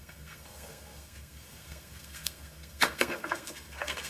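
Fly-tying handling: a metal bobbin holder wrapping thread around a hook held in a vise, heard as faint ticks and rustles, with a quick cluster of sharp clicks about three seconds in. A steady low hum lies underneath.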